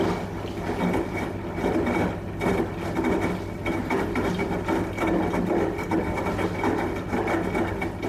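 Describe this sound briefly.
Front-loading washing machine running a wash: the drum turns and the laundry tumbles with irregular soft knocks and swishes over a steady low hum.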